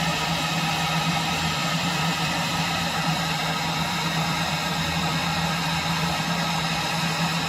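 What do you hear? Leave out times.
Propane camping-stove burner on a 1 lb propane cylinder burning steadily under a pot of 500 ml of water that is close to the boil. A continuous, even rushing noise with a low hum beneath it.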